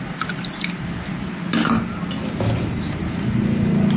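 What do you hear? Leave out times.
Pineapple juice poured from a can into a glass bowl.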